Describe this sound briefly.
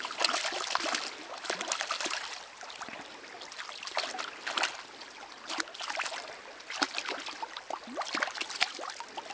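Shallow river water trickling and splashing as a hooked trout is played in close. Irregular crackles and clicks run through it.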